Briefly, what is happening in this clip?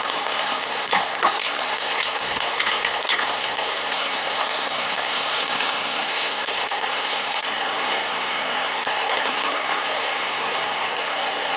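Steady rain falling.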